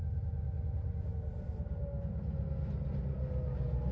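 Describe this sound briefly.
Diesel switcher locomotive running as it pulls a passenger train past.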